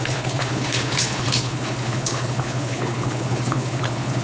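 Light clicks and taps of a puppy's claws and paws on a hard vinyl floor, most of them in the first second and a half, then a few scattered ticks, over a steady low hum.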